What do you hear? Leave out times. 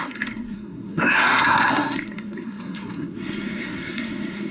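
Hand-tool handling on an engine block: a long wrench set down and a main cap bolt worked by hand, with short scrapes and clicks.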